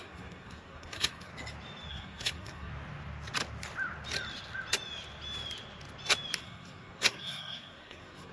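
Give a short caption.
A bird calling over and over with short, high, down-slurred chirps, joined by a dozen or so sharp clicks and knocks scattered through.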